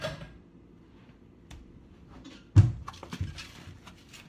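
Kitchen cabinet and things being taken out of it: a rustle as she reaches in, a small click, then a sharp knock just before the middle, the loudest sound, followed by a few lighter knocks and rattles as items are set down on the counter.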